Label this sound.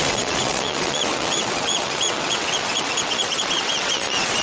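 waterfall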